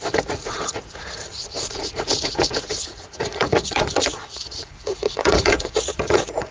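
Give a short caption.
An engine's air-intake hose and its plastic fittings being worked loose by hand with a pick: a string of irregular clicks, scrapes and rattles.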